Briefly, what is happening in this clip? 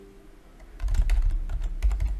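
Clicking and clattering of a computer keyboard and mouse on a desk, with heavy low thumps.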